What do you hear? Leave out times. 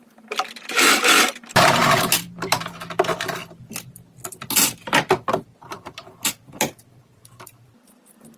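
Household electric sewing machine stitching a linen cuff seam.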